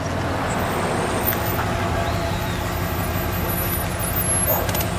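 Minivan engine idling at the curb, a steady low running noise with the hum of the street around it.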